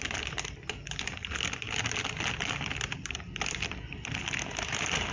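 Plastic courier mailer bag crinkling and crackling in the hands as it is held and turned over, in small irregular crackles.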